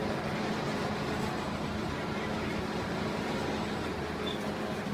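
A steady motor hum, like an engine or machine running, over a constant background din.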